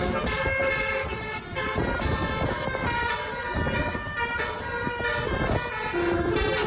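Multi-tone bus horn playing a tune, its sustained notes changing pitch every half second or so, over the low running of a vehicle on the road.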